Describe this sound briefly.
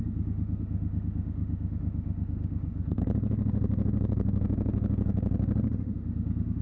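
Triumph Scrambler 1200 XC's 1200 cc parallel-twin engine running as the motorcycle is ridden slowly, picking up under throttle a few times.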